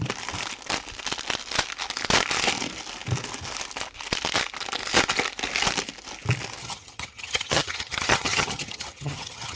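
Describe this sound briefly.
Foil wrappers of Panini Prizm Breakaway trading-card packs crinkling and tearing as packs are handled and ripped open.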